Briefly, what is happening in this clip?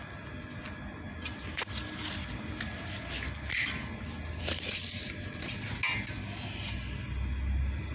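Scattered light metallic clinks and knocks from a steel-tube trolley frame being handled.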